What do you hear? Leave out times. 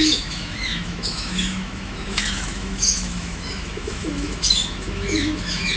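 Teddy pigeons cooing in short low glides, over high chirping from birds.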